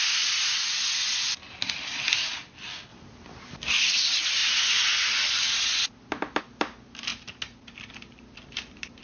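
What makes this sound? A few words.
model train car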